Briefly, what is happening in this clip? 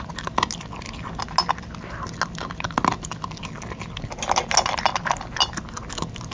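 A black-and-tan Shiba Inu eating from a bowl.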